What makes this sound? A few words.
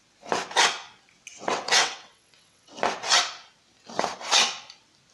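knife cutting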